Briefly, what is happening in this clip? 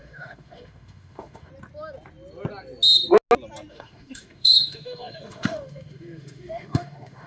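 Volleyball rally.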